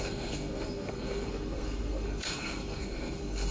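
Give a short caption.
Shaved ice being scooped with a metal spoon and eaten.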